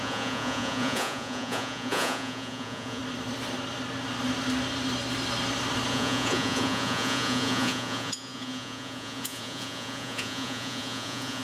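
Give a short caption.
Scattered metal knocks and clinks of a mallet and wrench on a circular saw's arbor and blade during a blade change, over a steady machinery hum.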